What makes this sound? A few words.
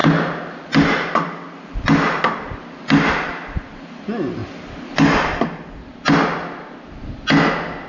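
sledgehammer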